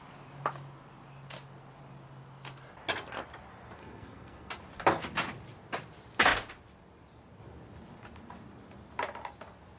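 Scattered clanks and knocks of painting gear being handled and set down (a paint tray, a metal paint can and a metal mixing paddle), the loudest about two-thirds of the way in. A low steady hum runs under the first third and then stops.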